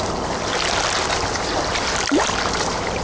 Neckarwestheim, Deutschland - LEHAR
Frachtschiff LEHAR auf dem Neckar - Talwärts
PCM-D50